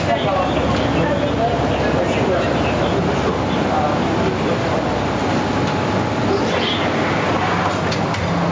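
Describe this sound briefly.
Jet airliner noise around an airport apron and runway: steady engine noise with a high whine while the aircraft stands at the gate.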